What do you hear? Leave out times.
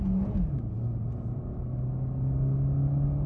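Maruti Suzuki Swift with a manual gearbox, running on CNG, accelerating flat out.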